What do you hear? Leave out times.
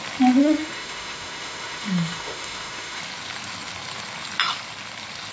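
Food frying in a pan with a steady sizzle as it is stirred.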